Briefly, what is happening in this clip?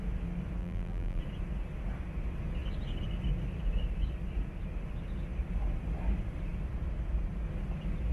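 Car driving at highway speed, heard from inside the cabin: a steady low rumble of engine, tyres and wind.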